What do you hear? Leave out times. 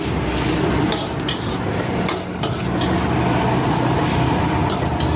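Metal spatula clanking and scraping against a steel wok as noodles and cabbage are stir-fried.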